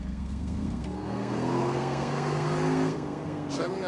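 Mercedes-Benz SLR McLaren Roadster's supercharged 5.5-litre V8 accelerating. The engine note climbs for about two seconds, then drops about three seconds in.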